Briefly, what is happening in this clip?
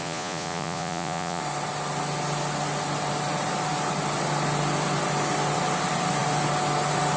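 Blast furnace taphole drilling machine running as it bores into the taphole to open it for casting.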